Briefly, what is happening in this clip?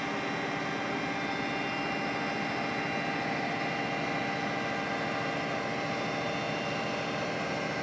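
Water booster station blower running loud and steady: an even mechanical noise with several steady whining tones over it.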